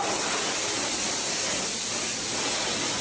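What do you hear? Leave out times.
Pressure washer spraying a mud-covered dirt bike: a steady hiss of water jetting onto the bike.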